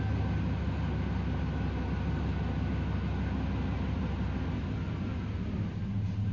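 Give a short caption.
GM pickup's engine and drivetrain running in gear up on jack stands at about 10 mph, a steady hum from the engine, transmission and spinning driveshaft as the NP241-C transfer case's pump is primed with fresh fluid.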